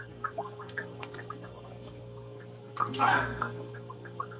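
Paintbrush working thick, wet paint, mixing a little white and yellow into green on a palette: small irregular sticky clicks and squelches, with a longer, louder swish about three seconds in.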